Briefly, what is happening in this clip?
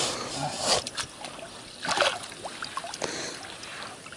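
Water sloshing around a man standing waist-deep in a pond.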